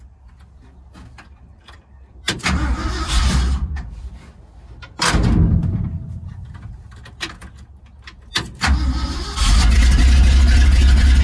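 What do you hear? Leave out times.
Classic Ford pickup truck engine being cranked in three short tries.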